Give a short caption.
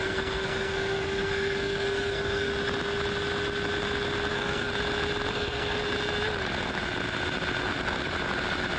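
Honda CBR650R inline-four engine running at high revs at speed.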